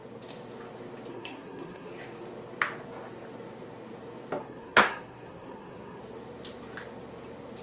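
Hen's eggs being cracked on a glass mixing bowl and their shells pulled apart by hand: two sharp clicks of shell on glass, about two and a half and four and a half seconds in, with faint crackling of shell between.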